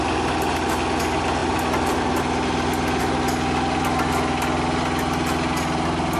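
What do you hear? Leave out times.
Small crawler-type rice combine harvester's engine running steadily at an even pitch as the machine moves slowly forward.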